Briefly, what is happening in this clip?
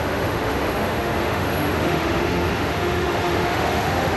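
Hamburg Hochbahn DT2 U-Bahn trains running on an elevated steel viaduct: a steady rolling rumble of wheels on rail.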